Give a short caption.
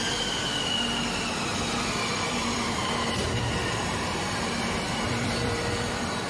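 Can body side seam welding machine for 5-litre cans running with a steady mechanical din.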